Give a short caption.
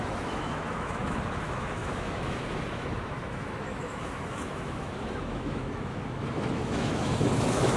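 Road traffic passing.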